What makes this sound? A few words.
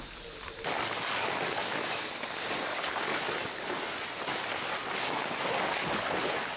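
tent fabric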